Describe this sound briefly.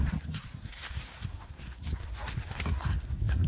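Splashing and squelching of hands and feet working through shallow muddy water.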